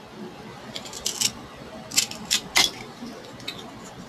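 Tin snips cutting through a jumbo wooden craft stick: a few faint clicks about a second in, then sharp cracking snaps as the blades bite through the wood. The loudest snap comes just before the three-second mark.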